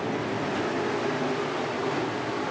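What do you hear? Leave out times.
A field of IMCA Modified dirt-track race cars running laps.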